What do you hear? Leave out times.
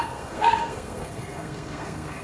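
A dog barking.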